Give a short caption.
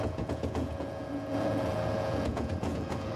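Tractor-driven twin vertical auger diet feeder mixer running as feed is tipped into its tub, the augers turning and chopping the load.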